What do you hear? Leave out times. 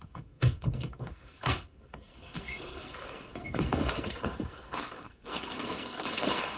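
Plastic LEGO bricks being handled and snapped together: scattered sharp clicks with a few loud snaps, and stretches of denser rattling as pieces are sorted through.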